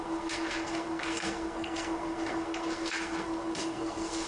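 Steady, evenly pulsing hum from the microsoldering bench equipment, with scattered light clicks and taps of tools being handled at the bench; the sharpest tap comes about three seconds in.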